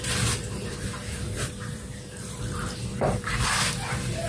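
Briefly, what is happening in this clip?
A hand mixing and kneading rice flour with coconut milk in a plastic bowl: scattered soft clicks and squelches as the dough turns into batter.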